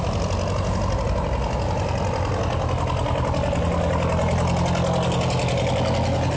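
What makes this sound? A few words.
boat engine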